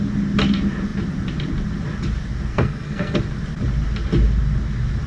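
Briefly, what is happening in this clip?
Irregular light taps and soft thuds from a person's feet and movements on a rubber workout mat, over a steady low hum.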